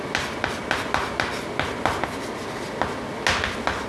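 Chalk tapping and scraping on a blackboard while Japanese characters are written by hand: a string of sharp, irregular taps, a few a second.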